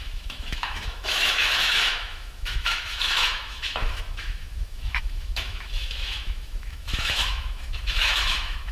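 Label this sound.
trowel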